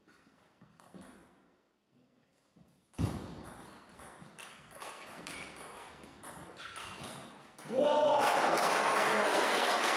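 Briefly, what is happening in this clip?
A table tennis rally: the ball clicking in quick succession off bats and table, starting with a sharp knock.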